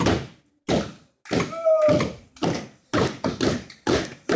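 Sharp thuds and slaps in a quick, uneven rhythm that echo in the room, with a drawn-out shout about two seconds in and again near the end.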